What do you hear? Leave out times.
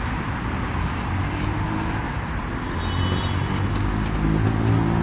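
Road traffic passing on a busy street: a steady rumble of car and minibus engines and tyres.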